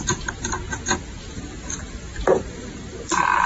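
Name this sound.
spinning wheel motor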